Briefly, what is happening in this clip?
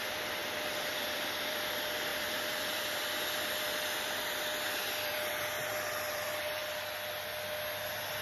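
Delta ULV cold-fogging disinfection machine running steadily.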